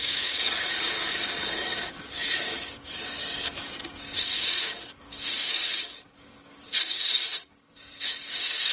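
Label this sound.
wood lathe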